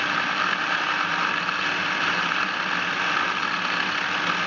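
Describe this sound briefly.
Small CNC milling machine running steadily with its spindle spinning.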